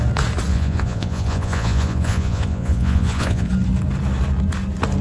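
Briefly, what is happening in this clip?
Paper banknotes rustling and crackling as they are flipped through and counted by hand, over a steady low rumble.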